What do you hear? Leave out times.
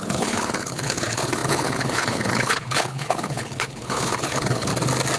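Skateboard wheels rolling over rough brick and concrete paving, a loud, steady grinding rumble.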